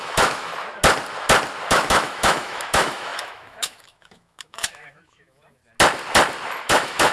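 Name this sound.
pistol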